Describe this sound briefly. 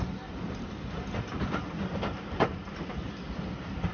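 Heritage railway passenger carriage running along the track: a steady low rumble from the wheels and bogies, with sharp, irregular clicks as the wheels pass over rail joints. Heard through an open carriage window.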